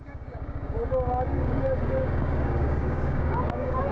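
TVS Apache RR310's single-cylinder engine idling close by, a steady low pulsing that gets louder about a second in. Voices are heard in the background.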